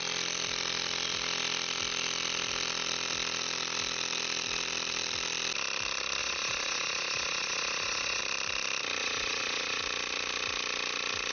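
Handheld electric tire inflator running steadily, pumping up an electric unicycle's knobby off-road tire toward a set 37 PSI. Its pitch steps down slightly about five and a half seconds in and again about eight and a half seconds in.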